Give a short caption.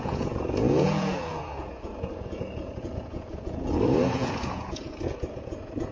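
Two-stroke enduro dirt bike engines of a Sherco 250 SER and a KTM 300 TPI revving in repeated short bursts, each rev rising and falling in pitch, with a lower steady engine note between bursts as the bikes climb over rocks.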